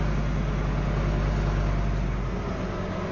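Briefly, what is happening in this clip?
Scania N320UB city bus's five-cylinder diesel engine running with an open exhaust as the bus drives, heard from inside the cabin.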